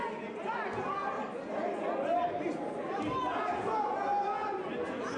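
Many voices talking and calling out over one another at once, indistinct crowd chatter echoing in a large hall.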